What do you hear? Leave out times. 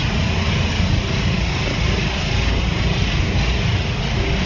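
Heavy rain falling on a car's roof and windshield, heard inside the moving car's cabin over a steady low road and engine rumble.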